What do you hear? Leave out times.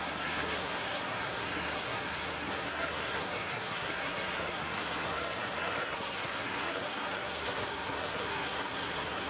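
John Deere 3020 tractor running steadily under load, driving a John Deere 9501 pull-type combine through its PTO as it threshes wheat: a constant engine drone blended with the combine's threshing and separating machinery.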